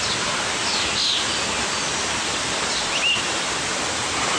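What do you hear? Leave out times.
Shallow rocky stream rushing and splashing over stones, a steady water noise.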